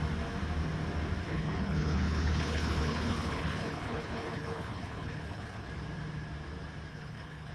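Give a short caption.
Passenger train pulling out of the platform and passing close.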